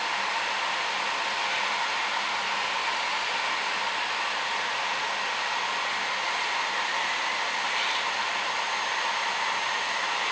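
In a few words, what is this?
heat gun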